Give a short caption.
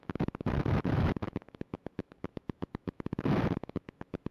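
Crackling static from an analog FPV video receiver: sharp clicks that come thicker and louder as it goes on.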